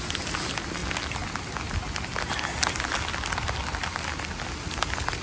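Steady rain, with many separate drops ticking close by.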